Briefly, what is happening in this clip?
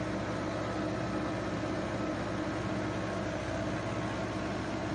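Farm tractor engine running steadily while pulling an implement across a field, heard up close from the driver's seat.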